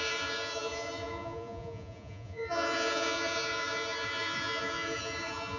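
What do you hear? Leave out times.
Diesel locomotive air horn sounding a multi-tone chord for a grade crossing: three long blasts.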